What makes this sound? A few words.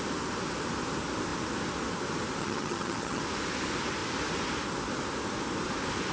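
rapids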